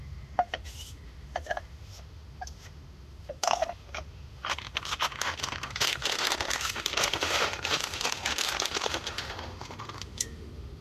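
A few light clicks and taps, then a plastic food packet crinkling for about five seconds as it is handled and opened.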